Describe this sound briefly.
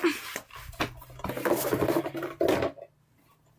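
Handling noise as toys and boxes are moved about on a carpeted floor.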